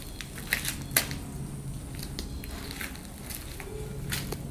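Footsteps crunching on grit over a bare concrete floor: a few irregular steps, roughly one a second.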